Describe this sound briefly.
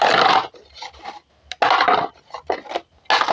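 Dry, stiff palm-leaf bowls being picked up, shuffled and knocked against one another in their stacks: a string of short, irregular scraping and knocking noises.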